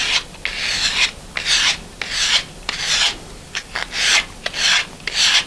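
Sandpaper on a sanding block rasping against the edge of a small balsa rocket fin in quick back-and-forth strokes, about three a second, rounding the fin's leading and trailing edges.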